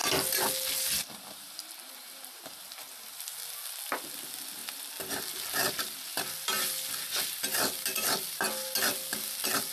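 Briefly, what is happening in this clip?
Sliced onions sizzling in hot oil in a metal wok, with a spatula scraping and clinking against the pan as they are stirred.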